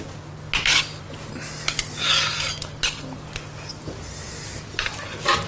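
A spoon clinking and scraping against a bowl as mango salad is served out: a few sharp clinks about two seconds apart, with a soft scrape between them.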